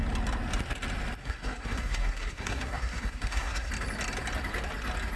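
A vehicle engine idling: a steady low rumble, with scattered knocks and handling noise over it.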